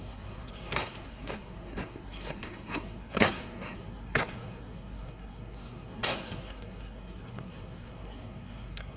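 Soldiers performing a parade-ground drill: a series of sharp slaps and stamps, about eight at uneven spacing, the loudest about three seconds in, over steady background noise.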